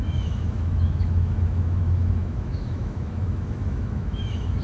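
Outdoor background: a steady low rumble with a few faint, short high chirps scattered through it.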